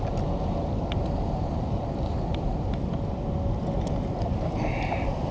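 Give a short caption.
Steady rush of water pouring through a spillway, with a few faint clicks.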